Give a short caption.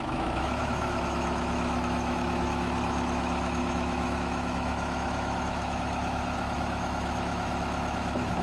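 The 3.9-litre four-cylinder turbo diesel of a Case 590 Super L backhoe loader running steadily while the backhoe boom, stabilizers and extendable dipper stick are worked, its note shifting in pitch as the hydraulics take load.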